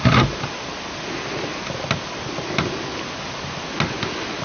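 A few isolated knocks and clicks over a quiet background: a soft double knock with a low thump a fraction of a second in, then single sharp clicks about two, three and four seconds in.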